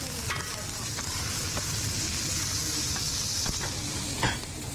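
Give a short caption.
Vegetables sizzling on a flat-top steel griddle while metal spatulas scrape and clack against the plate.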